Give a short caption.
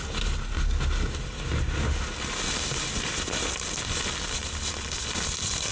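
Reformed blocks of iron oxide powder and cornstarch being crushed: a dense, continuous crumbling crackle of many small cracks.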